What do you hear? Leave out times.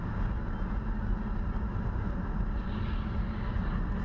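Car driving on a highway, heard from inside the cabin: steady road and engine rumble with a low hum.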